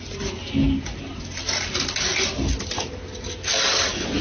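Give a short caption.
Scissors snipping through folded paper, cutting fringe strips: a few faint, short cuts.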